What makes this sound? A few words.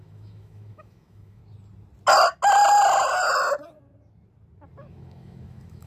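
rooster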